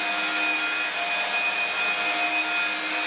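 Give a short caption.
Rotary polishing machine running steadily with its foam pad on car paint: a steady motor whine over a rubbing hiss.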